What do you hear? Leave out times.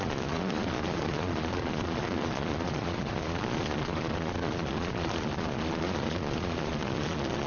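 Engine of a winged open-wheel sprint-type race car running hard at racing speed, heard from a camera mounted in the cockpit, with heavy wind noise over the microphone.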